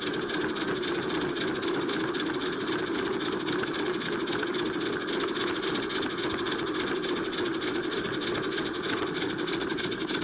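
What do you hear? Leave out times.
Steady, loud running noise of a small live-steam garden-railway locomotive, heard from a camera riding on it as it travels along the track.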